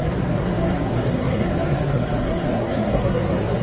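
A steady low mechanical hum with a constant rushing noise behind it, even throughout, like a running appliance or fan motor.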